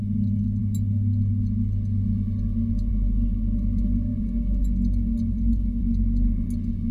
from/behind window, Mladinska, Maribor, Slovenia - glass bowl, frozen rain